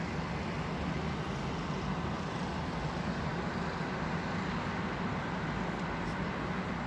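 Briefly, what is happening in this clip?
Steady drone of city traffic from the streets below, with a low, even hum.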